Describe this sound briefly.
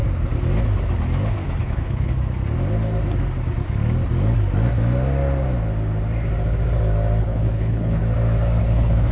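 Benelli touring motorcycle's engine running under way, heard from inside the rider's helmet.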